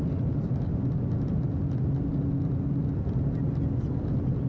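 Cabin noise of the Japanese maglev train running through a tunnel at about 450 km/h: a steady, loud low rumble with a faint hum.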